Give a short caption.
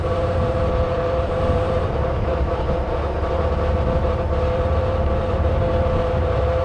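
Heavy rotator tow truck's diesel engine running steadily with a steady whine while its boom winches pull on a tipped, loaded grain trailer.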